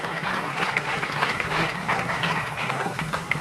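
Congregation applauding, a steady patter of many hands clapping that eases slightly near the end.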